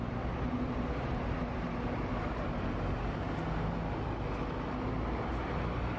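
Diesel engine of a double-decker bus running steadily as the bus turns and pulls away, with street traffic noise around it.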